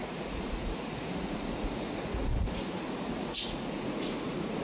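Cricket chirping, short high pulses about four times a second over a steady hiss, with one sharp click about three and a half seconds in.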